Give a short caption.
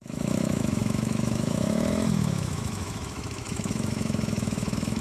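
Pit bike engines running and revving as the bikes climb through mud.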